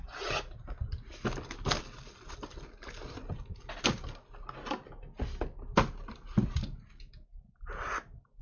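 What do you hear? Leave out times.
Cardboard box and foil card packs being opened and handled: an irregular run of clicks, taps and rustles as the box is cracked open and the packs are pulled out and torn.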